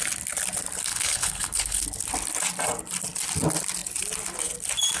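Plastic packaging crinkling and rustling as it is handled close to the microphone, a dense run of small crackles.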